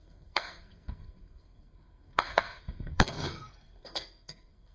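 Pistol fired in a string during a practical shooting course of fire: about six sharp shots spaced unevenly, the loudest a little past three seconds in.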